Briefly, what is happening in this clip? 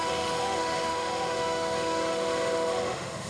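Diesel freight locomotive's multi-note horn blowing repeated blasts.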